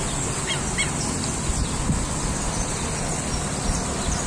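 Outdoor background with a steady low rumble, a few faint bird chirps about a second in, and a few soft thumps.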